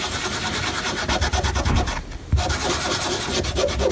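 Lint-free nail wipe rubbed rapidly back and forth over a metal MoYou London stamping plate, cleaning off the polish: a faint, fast scrubbing. It pauses briefly a little over two seconds in, then resumes.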